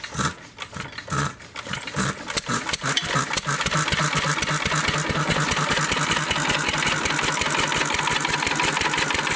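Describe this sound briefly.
Cushman Cub R20 throttle-governed stationary engine starting: a few uneven firing strokes as it catches.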